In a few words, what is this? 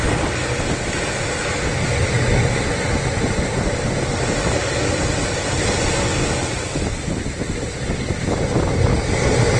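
sea waves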